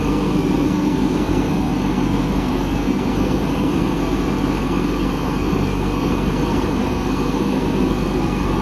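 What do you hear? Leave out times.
JCB 3DX backhoe loader's diesel engine running steadily at a constant pitch while the backhoe arm digs and swings.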